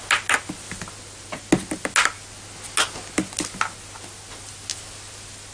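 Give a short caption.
Irregular sharp finger clicks, some single and some in quick pairs, made by a person's hand above the basket to catch the kittens' attention. A faint steady hum runs underneath.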